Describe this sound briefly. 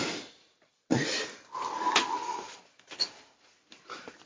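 Stifled laughter and sharp breaths from several people trying to stay quiet, coming in irregular bursts with short pauses.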